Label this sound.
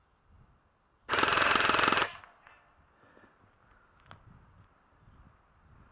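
airsoft gun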